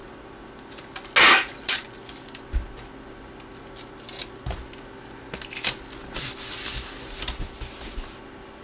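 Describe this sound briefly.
Handling noises from a large packaged 16x20 photo: scattered rustles and light knocks of plastic and cardboard packaging.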